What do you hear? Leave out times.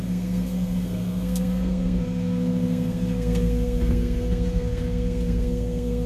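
Small excavator running as it digs, heard from inside the cab: a steady low engine drone with a constant whining tone held over it.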